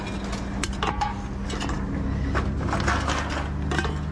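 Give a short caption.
Reverse vending machine for container deposits humming steadily.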